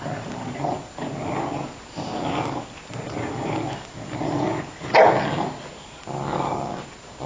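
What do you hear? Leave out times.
Puppies growling in play while tugging a toy between them, a run of short growls one after another.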